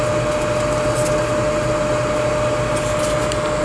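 GoWise USA turbo air fryer's convection fan running steadily, with a low hum and a steady whine. Faint scattered crackles come from bacon cooking in the hot moving air.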